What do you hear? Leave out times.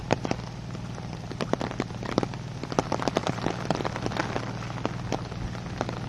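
Steady monsoon rain falling, with many sharp, irregular raindrop taps close by and a steady low rumble underneath.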